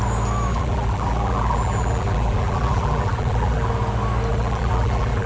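A high flock of common cranes calling: a scatter of short, rising-and-falling trumpeting calls, heard over a steady low hum.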